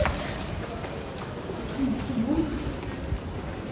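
Pedestrian street ambience: a steady background hum with people's voices in the background, one voice rising a little about two seconds in. A single sharp click comes just after the start.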